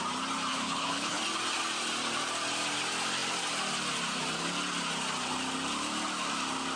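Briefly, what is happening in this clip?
A muscle car's V8 doing a burnout, held at high revs with the spinning rear tyres hissing and squealing.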